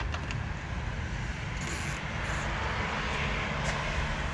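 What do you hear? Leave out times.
Plastic crossbar dent puller being tightened on a car roof panel: scattered small clicks and creaks from its knob and legs as the glued pulling tab is drawn up against the dent.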